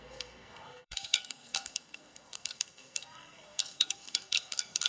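Mustard seeds popping and crackling in hot coconut oil in a pan: many sharp, irregular pops over a sizzle, starting about a second in. The seeds spluttering is the sign that the oil is hot enough for tempering.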